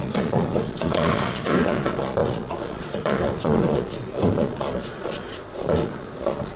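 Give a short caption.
Hand ratchet wrench clicking in quick runs, with irregular knocks and clanks of metal parts being handled.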